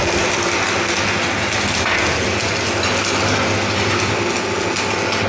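Workshop machinery noise: a steady machine hum with a single sharp knock about two seconds in.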